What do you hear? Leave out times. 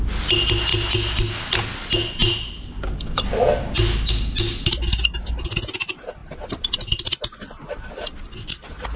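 A mallet striking an old wheel bearing race held against the engine's front cover, driving a new crankshaft oil seal into place: a quick run of about eight sharp blows with a metallic ring.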